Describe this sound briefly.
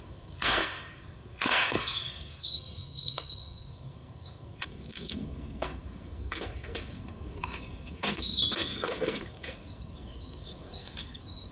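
Wood being chopped and split into kindling at a chopping block.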